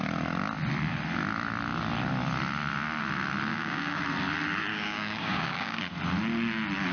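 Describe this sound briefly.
MX2-class motocross bike engines racing round the track, revving up and down over and over as riders accelerate, shift and back off for jumps and corners.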